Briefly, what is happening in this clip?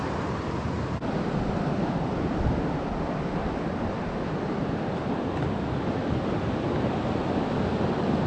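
Steady rushing of a fast mountain river running high with runoff over rocks and boulders.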